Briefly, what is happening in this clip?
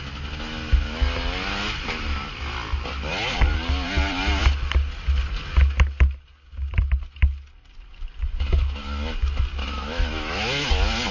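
Two-stroke TM 250 EN dirt bike revving hard and changing gear, its pitch rising and falling again and again, with wind rumble on the microphone.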